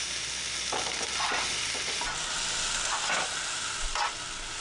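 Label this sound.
frying pan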